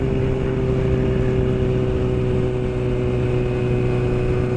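Yamaha R6's inline-four engine with an aftermarket exhaust running at steady revs while cruising in sixth gear.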